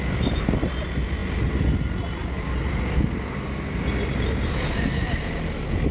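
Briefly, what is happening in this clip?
City road traffic heard from a moving vehicle.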